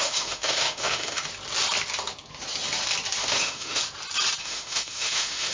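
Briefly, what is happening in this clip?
Scissors snipping and baking paper crinkling as the excess paper around a cast iron pot's lid is trimmed away, a rapid run of small crackles and clicks.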